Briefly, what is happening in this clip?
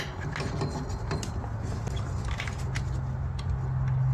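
Scattered plastic clicks and knocks as a distributor cap, its spark plug wires still attached, is worked off and handled.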